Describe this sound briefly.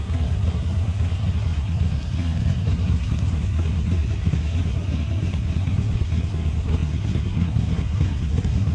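Harley-Davidson Sportster Forty-Eight 1200's air-cooled Evolution V-twin engine idling steadily.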